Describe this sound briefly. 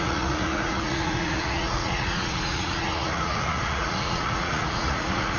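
Electric heat gun running steadily, its fan blowing with a constant motor hum, while it heat-shrinks ceramic tint film onto a car's rear window.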